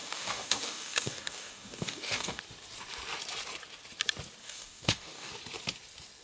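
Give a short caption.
Hikers' footsteps on a steep, muddy trail, with leaves and branches brushing past and a few sharp clicks and knocks scattered through it.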